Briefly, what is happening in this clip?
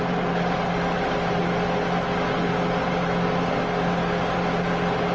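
Chicken drumsticks sizzling in hot oil in an electric deep fryer: a steady frying hiss with a constant low hum beneath it.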